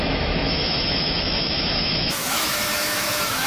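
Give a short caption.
Audi Q7 engine running with a steady hiss of exhaust gas blowing out of the tailpipe, pushing carbon-laden water and foam out during a carbon flush.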